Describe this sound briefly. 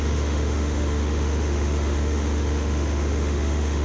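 Tractor-driven BECO 4-inch PTO wood chipper running steadily with a deep hum.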